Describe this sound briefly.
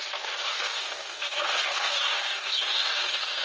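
Tap water pouring into a steel bowl of shredded cabbage as hands stir and rinse it, a steady splashing.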